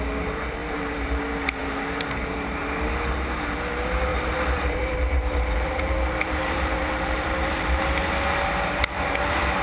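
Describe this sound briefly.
Yamaha Apex snowmobile's four-cylinder four-stroke engine running faintly.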